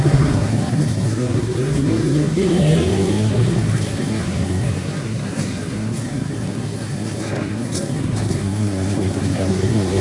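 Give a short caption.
CNC laser cutting machine running as it cuts sheet steel: a steady mechanical hum that swells and eases a few times, with a few sharp clicks.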